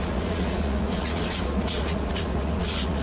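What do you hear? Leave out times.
Felt-tip marker writing on paper.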